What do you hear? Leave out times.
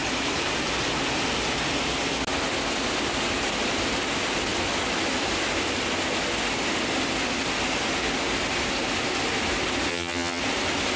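Heavy rain falling steadily: a dense, even hiss of drops striking water and ground.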